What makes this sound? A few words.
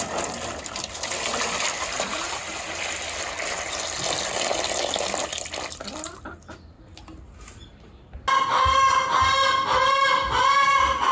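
hose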